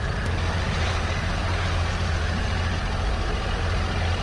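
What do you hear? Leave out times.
Fishing boat's engine running steadily, a low hum under a continuous rushing hiss.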